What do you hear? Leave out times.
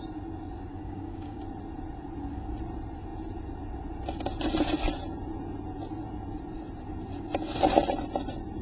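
Carolina chickadee moving inside a wooden nest box, scratching and rustling in the moss nest material in two short bursts over a steady low hum.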